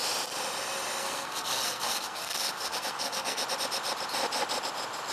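Parting tool cutting into a spinning black palm blank on a wood lathe: a steady scraping of steel on wood.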